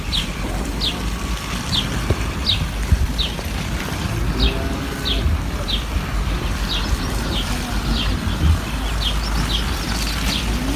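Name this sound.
bird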